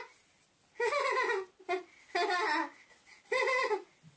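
A young girl laughing in about five short bursts of rapid 'ha-ha' pulses with brief pauses between them, acted out as a 'conversation laugh'.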